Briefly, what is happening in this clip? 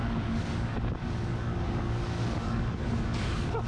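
Yamaha outboard motor running steadily at speed, its pitch holding even, with water rushing and splashing along the inflatable dinghy's hull.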